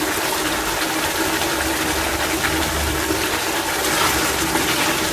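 Chicken pepper roast simmering uncovered in a pan, a faint steady hiss as the water in the gravy cooks off.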